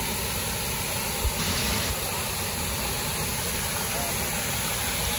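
Waterfall: a steady rush of falling water, with one brief low bump about one and a half seconds in.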